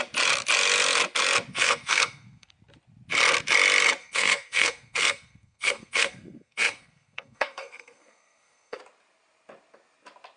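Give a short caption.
Cordless impact driver driving screws into pine boards: two runs of short, loud bursts of rapid hammering.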